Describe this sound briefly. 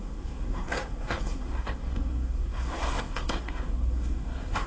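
Paper being handled on a tabletop.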